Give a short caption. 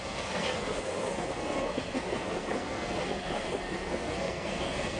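Freight cars of a long mixed freight train rolling steadily past, with the continuous rumble of the cars and wheels clacking over rail joints.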